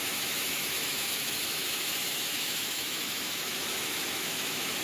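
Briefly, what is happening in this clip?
Machinery of a pulse processing plant running: a loud, steady mechanical din that does not change.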